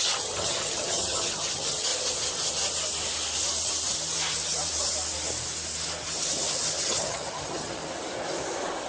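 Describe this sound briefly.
Snowboard sliding over snow.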